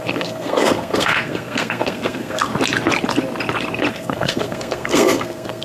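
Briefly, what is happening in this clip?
Close-up eating sounds.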